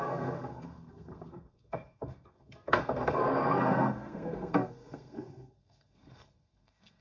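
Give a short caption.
Homemade proofing press being run: its roller rolls across the bed with a loud rumbling grind in two passes.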